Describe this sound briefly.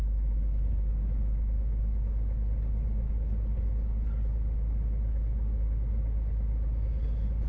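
Scania S500 heavy truck driving on the open road.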